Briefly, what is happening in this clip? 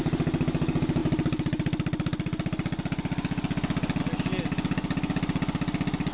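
The 1952 Wisconsin AHHD air-cooled single-cylinder engine runs at a slow, even beat, driving a DeVilbiss four-cylinder two-stage compressor pump.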